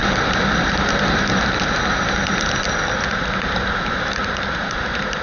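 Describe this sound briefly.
Steady rushing wind noise on a riding motorcycle's microphone, with a low rumble underneath and scattered small clicks.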